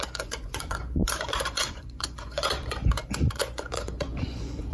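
Irregular small plastic clicks and taps as a speedcube is handled and fitted into its translucent orange plastic case.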